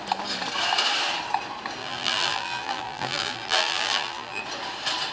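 The Man Engine, a giant mechanical puppet, hissing in repeated surges of steam or smoke about once a second as it moves, with scattered metallic clicks and clanks from its mechanism.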